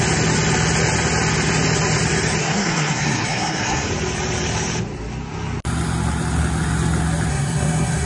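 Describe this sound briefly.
Pressure washer's engine running steadily, with the hiss of water jets from a rotary flat surface cleaner on wet stone paving.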